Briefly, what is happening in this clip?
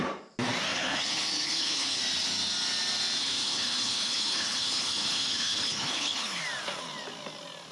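Ryobi miter saw making two cuts through wooden boards.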